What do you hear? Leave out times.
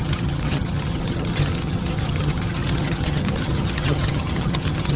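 Heavy rain hitting a moving car's roof and windshield, heard inside the cabin as a dense patter over a steady low rumble of road and engine noise.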